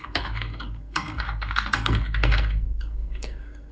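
Typing on a computer keyboard: a quick run of key presses lasting about three seconds, then stopping.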